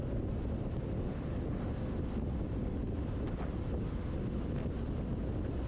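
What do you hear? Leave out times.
Steady wind rush buffeting the microphone of a motorcycle at cruising speed, over the low rumble of the bike and its tyres on the road.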